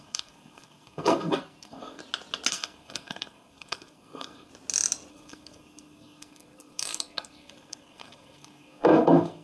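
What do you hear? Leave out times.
Hand tools and a steel welder earth clamp clicking and clinking as the clamp is worked off its ground cable.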